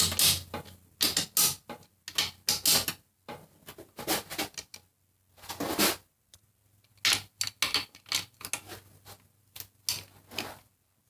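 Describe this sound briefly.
Hand ratchet on a long extension clicking in short runs of strokes with pauses between, as bolts on an aluminium transmission case are run down and tightened by hand.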